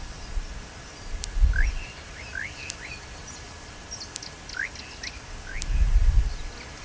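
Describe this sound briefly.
Small birds chirping with short rising calls, over three bursts of low rumble.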